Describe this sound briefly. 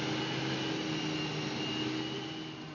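Krone Big X 700 forage harvester's V8 engine running hard while chopping maize, a steady engine note under a high whine.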